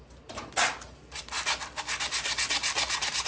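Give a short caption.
80-grit sandpaper on a foam sanding block, hand-scuffing epoxy primer along the edges of a car door and quarter panel to give body filler something to grip.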